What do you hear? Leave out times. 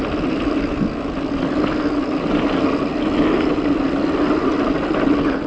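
Mountain bike rolling fast down a dirt trail: steady tyre and drivetrain noise with a steady hum, broken by a few brief knocks from bumps.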